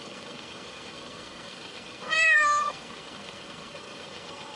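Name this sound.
cat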